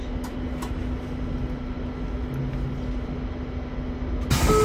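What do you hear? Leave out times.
Electric train running, heard from its cab: a steady rumble of wheels on rail with a constant electrical hum and occasional sharp clicks.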